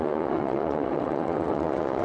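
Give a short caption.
Steady, even noise of a fishing boat on open water: its engine running, mixed with water and wind.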